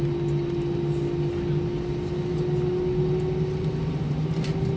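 Airbus A320-232's IAE V2500 turbofan engines heard from inside the cabin, running steadily as the aircraft lines up on the runway: a continuous hum and rush with a steady tone that creeps slightly higher and steps up a little about four seconds in.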